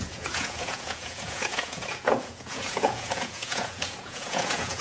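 Papers rustling and shuffled, with small knocks, as the contents of an open writing desk are rummaged through.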